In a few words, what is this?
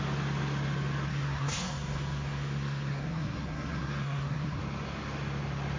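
engine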